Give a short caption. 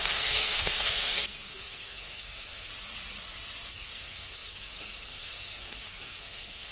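Pieces of silver cup fish frying in hot oil in a metal kadai, with a steady sizzling hiss whose loudness jumps up and down abruptly a few times.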